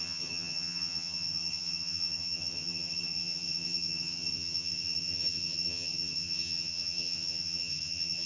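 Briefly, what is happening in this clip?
A steady high-pitched whine that holds one pitch with a fainter overtone above it, over a constant low rumble.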